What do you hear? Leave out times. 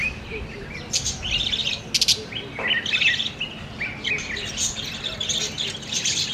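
A flock of budgerigars chirping and chattering continuously, many short high calls overlapping.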